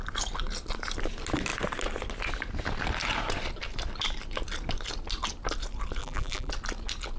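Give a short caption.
Close-miked chewing of spicy strips (latiao), a run of small wet mouth clicks and bites.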